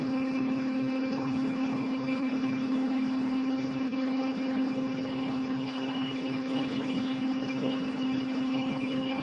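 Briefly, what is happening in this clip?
A group of people humming together with closed mouths in bhramari pranayama (bee breath), one long steady drone held at a single low pitch.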